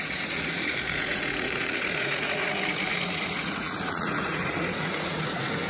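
Märklin H0 model train, a BR 212 diesel locomotive hauling passenger coaches, running past on the track: a steady running noise of motor and wheels, with two light clicks near the end.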